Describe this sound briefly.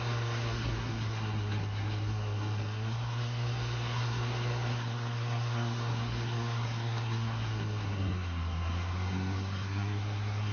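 Caterpillar D3C LGP crawler dozer's diesel engine running steadily at working speed.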